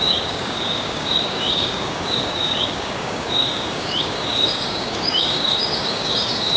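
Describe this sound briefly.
Forest birdsong.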